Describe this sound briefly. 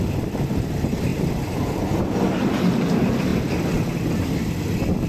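Passenger train running along the track, heard from an open carriage window: a steady rumble of wheels on rails.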